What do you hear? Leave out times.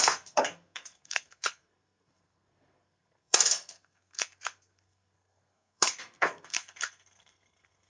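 Manually cocked, spring-powered Cybergun Sig Sauer P226 airsoft pistol firing 6 mm BBs.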